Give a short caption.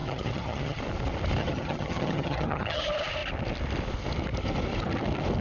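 Heavy wind noise on the microphone over the steady noise of a moving vehicle.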